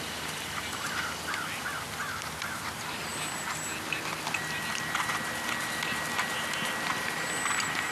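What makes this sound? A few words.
horse hooves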